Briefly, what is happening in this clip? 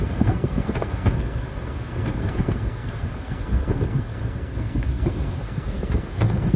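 Car wash mitter curtain heard from inside the car: hanging cloth strips drag and slap over the roof and glass with irregular sharp taps over a steady low rumble of the tunnel.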